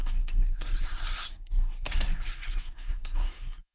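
Stylus scratching across a graphics tablet surface in quick, irregular brush strokes.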